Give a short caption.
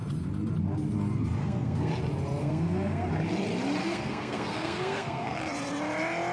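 Drift car's engine revving hard in repeated rising sweeps while its tyres squeal and smoke through a slide.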